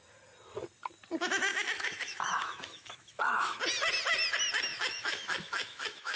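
A man laughing hard in a long run of rapid, high-pitched ha-ha pulses, about four or five a second, starting about a second in after a quiet stretch.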